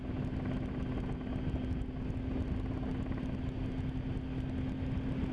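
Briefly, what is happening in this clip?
Inside the cockpit of a RotorWay kit helicopter in flight: the engine and rotors make a steady drone with one strong humming tone over a low rumble, picked up through a camera housing that kept the mic from seating.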